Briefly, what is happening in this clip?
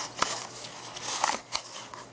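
Cardboard packaging being opened and handled by hand: rustling and scraping with many short, sharp clicks and taps as the box is worked open to get the body spray out.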